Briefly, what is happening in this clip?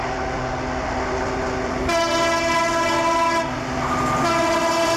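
A WDP-4D diesel locomotive approaching at speed.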